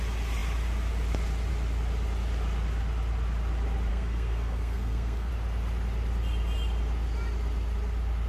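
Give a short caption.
Engine of a houseboat running steadily: an even, unbroken drone with a strong low rumble underneath.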